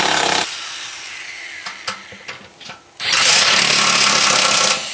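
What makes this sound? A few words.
power tool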